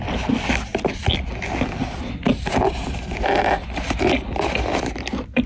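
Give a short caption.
Close-up biting and crunching into a pressed Argo starch brick: a dense run of crisp crunches.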